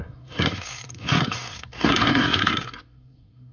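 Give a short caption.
Troy-Bilt TB22EC two-stroke string trimmer being pull-started: several quick pulls on the recoil starter in two rounds.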